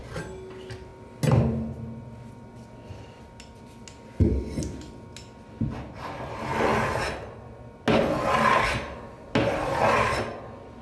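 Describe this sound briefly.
Metal spatula scraping and tapping on freezing ice cream and a stainless steel cold plate.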